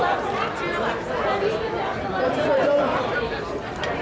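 Indistinct chatter of several people talking at once, no single voice standing out.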